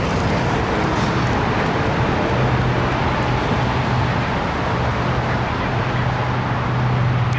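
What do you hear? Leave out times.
Freight train rolling away on street-running track, with a steady low drone from its EMD GP38N diesel locomotive under a wash of train and road noise.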